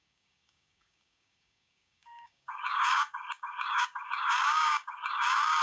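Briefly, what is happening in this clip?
Mini mobile phone's keypad beeps, about a dozen short single-pitch beeps as the menus are scrolled.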